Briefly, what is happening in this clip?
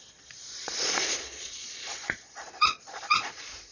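Squeaker inside a blue plush toy, squeezed by hand.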